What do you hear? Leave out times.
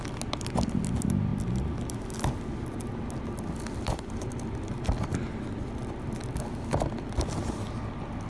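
Plastic packaging on a Blu-ray set being picked at and torn open by hand.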